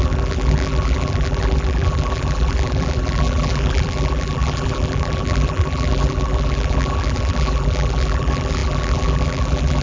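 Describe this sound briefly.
Motor cruiser's engine running steadily under way, a loud deep drone with a thin steady high whine above it, heard from the helm.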